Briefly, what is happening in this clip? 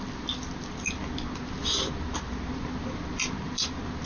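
Close-miked eating sounds: fingers squishing and mixing rice with mutton curry gravy, and wet chewing, heard as irregular sharp clicks and smacks over a steady low hum.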